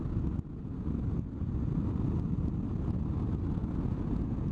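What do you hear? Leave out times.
Motorcycle ride heard from the rider's helmet: a steady rush of wind and road noise, with the BMW R1100RS's air-cooled boxer-twin engine running underneath at cruising speed.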